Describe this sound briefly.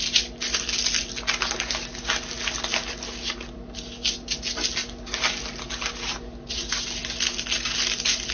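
Small plastic bags of diamond-painting drills being handled and sorted, crinkling in irregular crackles with a few brief pauses.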